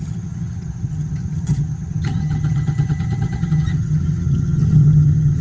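Boat's outboard motor cranking with a fast run of ticks for about a second and a half, then catching about three and a half seconds in and running steadily with a low rumble.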